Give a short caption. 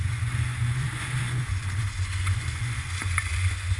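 Wind rumbling on a pole-mounted GoPro's microphone as a snowboard runs down a groomed slope, with the hiss and scrape of the board on the snow swelling and fading several times.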